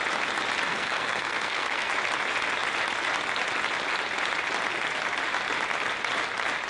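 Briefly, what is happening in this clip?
Audience and chorus applauding.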